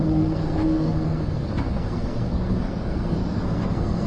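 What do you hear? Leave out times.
Steady low rumble of a large vehicle's engine running.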